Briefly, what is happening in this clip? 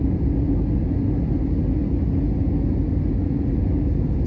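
Steady cabin noise of an Airbus A320 in flight: a loud, even rumble of the jet engines and airflow over the wing, with a faint low hum in it.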